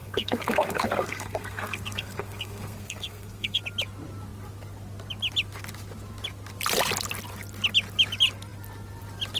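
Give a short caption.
Muscovy ducklings peeping, short high peeps in quick runs throughout. A few louder splashes and knocks break in.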